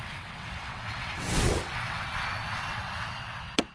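Jet airliner taking off, its engine noise swelling to a peak about one and a half seconds in, followed near the end by one sharp knock of a rubber stamp coming down on a passport.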